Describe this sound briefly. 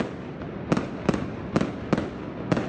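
Aerial fireworks bursting over a steady background noise.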